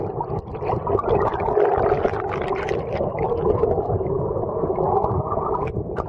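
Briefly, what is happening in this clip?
A boat's engine and propeller running steadily, heard underwater and muffled, with a few scattered knocks.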